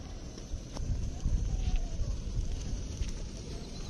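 Wind buffeting the microphone: a low, uneven rumble that swells through the middle, with a few faint clicks.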